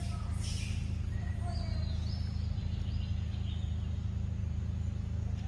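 Steady low hum, with faint bird chirps about halfway through.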